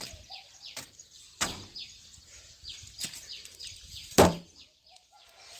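A few light knocks on the body of a Maruti Suzuki Dzire, the loudest about four seconds in, tapping the car to test the anti-theft alarm's shock sensitivity. Birds chirp faintly throughout.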